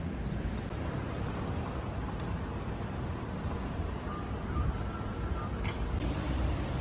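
Steady low outdoor rumble of distant traffic, with a faint short tone about four seconds in and a single click near six seconds.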